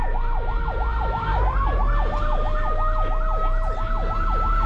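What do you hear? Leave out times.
Fire engine siren sounding a fast yelp, heard from inside the truck's cab, with the engine rumbling underneath.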